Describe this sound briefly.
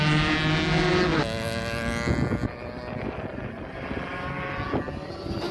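Several two-stroke 140cc racing motorcycles running hard around the circuit. Their buzzing engine notes rise and fall over and over as the riders rev through the gears, brake for corners and pass close by.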